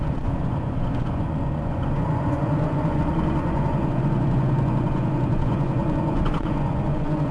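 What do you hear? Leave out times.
Rear-mounted engine of a Mercedes-Benz Citaro city bus idling at a stop, heard from just behind the engine bay.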